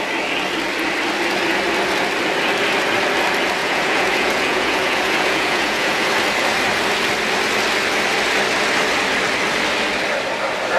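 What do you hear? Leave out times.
O-scale three-rail model freight train running past close by: a steady clatter of wheels rolling over the track with motor hum.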